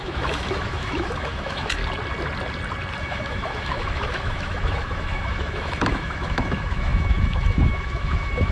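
Fishing kayak on the water: water lapping and wind on the microphone make a steady low rumble, with a faint steady high-pitched hum and a few light knocks against the hull.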